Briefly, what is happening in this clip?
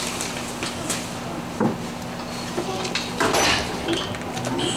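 Scattered knocks and clinks of tools and car parts being handled.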